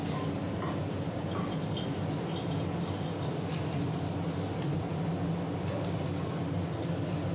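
Kitchen chimney (range-hood extractor fan) running steadily: an even whooshing hiss with a low hum, and a few faint clicks of utensils.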